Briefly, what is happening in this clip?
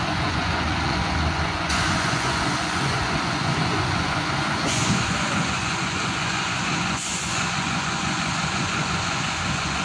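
Bus engine running as the bus moves slowly through the station.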